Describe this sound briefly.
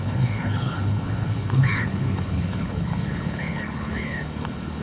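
Scattered short bird calls.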